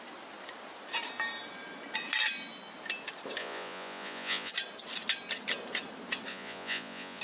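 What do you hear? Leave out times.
Stainless-steel gasifier wood stove parts clinking and scraping against each other as they are handled and fitted together, in many short, irregular metallic knocks, some with a brief ring.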